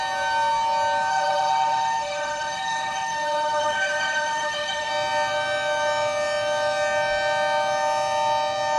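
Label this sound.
siren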